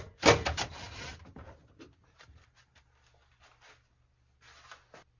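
Cordless drill-driver briefly running to back out a Phillips screw holding the washing machine's top panel, about half a second to a second in, followed by a few faint clicks and knocks of handling.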